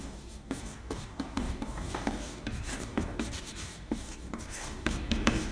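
Chalk writing on a chalkboard: a string of quick, irregular taps and short scratches as the letters are formed.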